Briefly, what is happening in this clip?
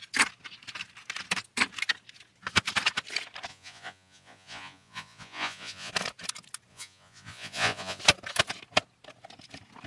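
Commodore 64's plastic case being put back together by hand: a run of irregular clicks, taps and knocks as the top half with its keyboard is handled and pressed down onto the base.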